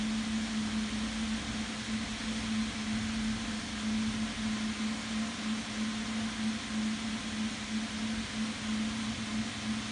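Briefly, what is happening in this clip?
Steady low electrical or machine hum, like a fan or appliance running, over a faint low rumble.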